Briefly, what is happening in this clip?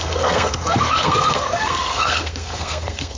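An RC rock crawler's 35-turn electric motor and gears whine, the pitch rising and falling as the throttle changes. Tyres click and scrape over rocks and crunch through dry leaves.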